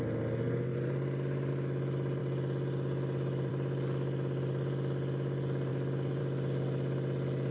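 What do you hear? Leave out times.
Ford Mustang GT's 5.0 V8 revving hard in a burnout.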